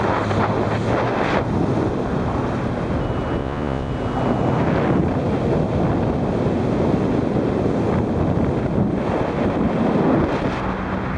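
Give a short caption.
Wind buffeting the microphone and water rushing past a Sea-Doo personal watercraft running at high speed, about 66 mph, with its engine a steady drone underneath.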